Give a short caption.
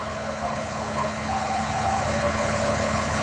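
Sound-installation soundtrack playing in the room.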